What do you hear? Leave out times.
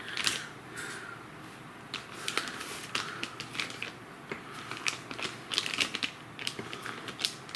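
Knife cutting a block of Velveeta processed cheese into cubes.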